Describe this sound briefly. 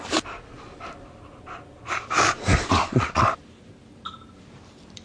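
Bulldog snorting and panting in quick, loud huffs while playing.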